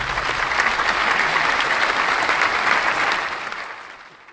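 Applause, many hands clapping, fading out over the last second or so.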